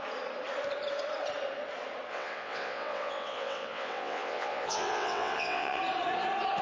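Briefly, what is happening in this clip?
Live game sound of basketball on a hardwood court in a large, echoing sports hall: the ball bouncing, with voices of players and the crowd. The sound changes abruptly a few times as the footage cuts between games.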